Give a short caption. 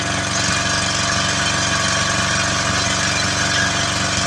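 An engine running steadily at idle, a continuous low hum with no break.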